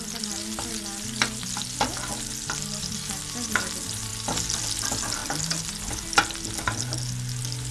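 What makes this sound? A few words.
frying onions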